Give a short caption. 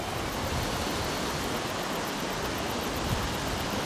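A steady, even rushing noise with no distinct events.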